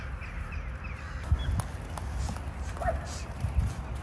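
Wild birds calling, with one short call about three seconds in, over a steady low rumble. Two sharp knocks sound close together midway.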